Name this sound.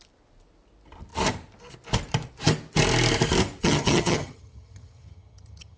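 cordless driver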